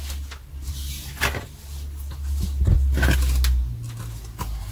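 Cotton fabric rustling and sliding as it is folded over and smoothed down by hand on a tabletop, with scattered light taps and one sharp knock about three seconds in.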